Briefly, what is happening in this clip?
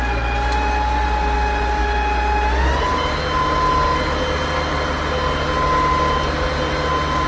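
Yanmar CT-65 track tractor running and travelling, heard from inside its cab: a steady engine hum under a high whine from the running gear.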